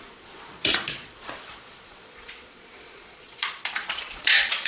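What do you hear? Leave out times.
Scattered knocks and clicks of a small plastic toy boat and syringe being handled against a bathtub.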